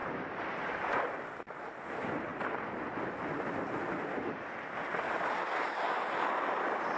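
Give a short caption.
Snowboard sliding and scraping over packed snow on a downhill run, with wind rushing across the microphone.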